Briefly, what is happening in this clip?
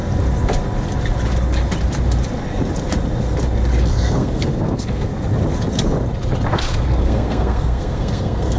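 Sport-fishing boat's engine running with a steady low rumble, with scattered sharp clicks and knocks on deck.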